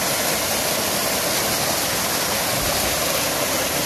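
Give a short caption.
Mountain stream rushing and splashing steadily between granite boulders.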